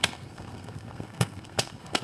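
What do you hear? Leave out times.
A small hatchet chopping into a stick of wood to split kindling: sharp chops in three quick sets of three.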